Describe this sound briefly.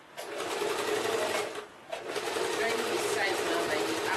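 Electric home sewing machine stitching fabric in two runs.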